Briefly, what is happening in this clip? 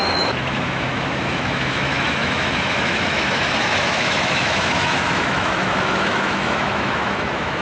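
City street traffic: cars, pickup trucks and buses passing, a steady wash of engine and road noise.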